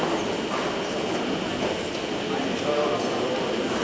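Indistinct murmur of spectators' voices in the hall, with the hoofbeats of Lipizzaner stallions walking on the arena's sand footing.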